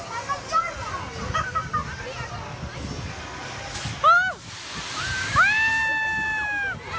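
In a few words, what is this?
screaming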